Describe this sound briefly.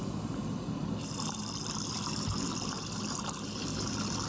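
Water flowing and bubbling as a small pump circulates it through plastic tubing into a tank, over a steady low pump hum.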